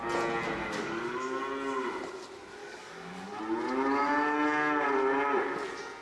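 Calf mooing twice in the shed: two long, drawn-out moos, the second starting lower and lasting longer.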